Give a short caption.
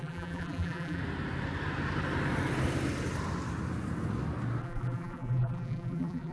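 Street traffic.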